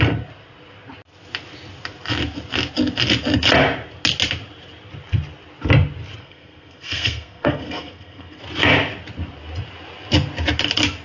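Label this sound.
knife chopping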